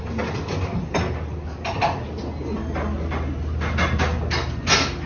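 A string of sharp, irregular clicks and knocks over a steady low hum, the loudest knock near the end.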